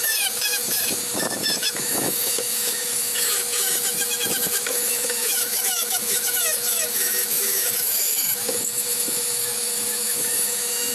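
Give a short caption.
Handheld rotary tool with a sanding drum running and grinding down the overbuilt seam lines of 3D-printed PLA parts. It is a steady whine whose pitch wavers as the drum is pressed against the plastic.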